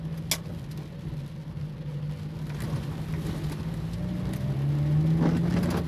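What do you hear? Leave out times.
Car engine heard from inside the cabin while driving in slow traffic, its low hum rising and falling in pitch several times as the car speeds up and eases off. A few short, sharp clicks sound over it.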